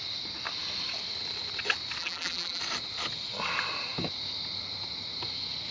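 Crickets trilling steadily, one high shrill tone throughout. Scattered faint clicks and taps from knife work on a wooden cutting board come over the top.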